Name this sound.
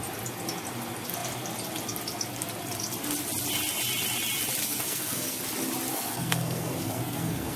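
frying onions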